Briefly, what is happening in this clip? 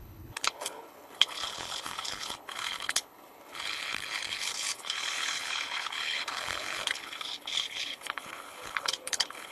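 Scrubbing and scraping at old paint on the cast iron body of an antique hand plane. Long spells of dense scraping.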